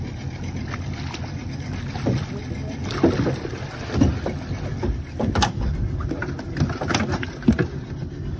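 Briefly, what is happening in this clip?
Boat motor running in a low, steady rumble.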